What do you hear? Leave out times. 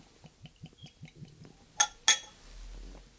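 Bourbon poured from a glass bottle into a stemmed nosing glass.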